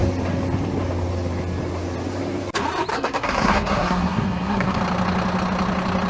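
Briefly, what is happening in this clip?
Truck-engine drone for the remote-control dump truck and excavator at work, several steady tones wavering slightly, with scattered clicks.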